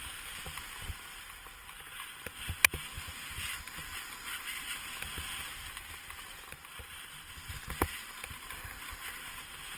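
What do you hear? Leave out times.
Sit-ski sliding down a snowy slope: a steady hiss of ski on snow with wind rumbling on the camera's microphone, broken by several sharp knocks.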